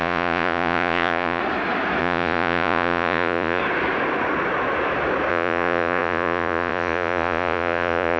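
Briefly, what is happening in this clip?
Concorde's four Olympus 593 turbojets running loud as it makes a low pass over the airfield.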